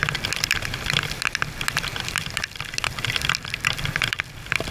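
Raindrops and spray hitting the camera housing in sharp, irregular ticks, a few a second, over a low rumble of wind and water.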